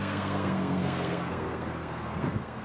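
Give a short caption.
The Montana 4940C tractor's four-cylinder diesel engine idling steadily.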